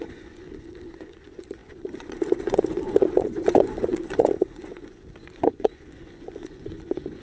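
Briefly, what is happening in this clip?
Mountain bike riding down a rocky dirt trail, heard from a camera on the bike: a continuous rumble from the tyres and frame over loose stones, with irregular sharp knocks and rattles as the wheels hit rocks.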